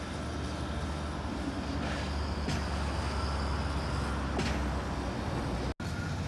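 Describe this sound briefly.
Caterpillar tracked excavators' diesel engines running steadily.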